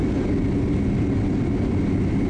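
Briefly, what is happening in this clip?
Boeing 767-300ER twin turbofan engines at take-off power, heard inside the cabin: a loud, steady rush and rumble with a thin high whine, as the airliner accelerates down the runway and lifts off into the climb.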